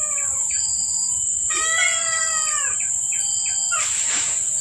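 Cats meowing: a falling meow right at the start and one long meow that rises and falls about two seconds in. Short chirps and a steady high whine run beneath them.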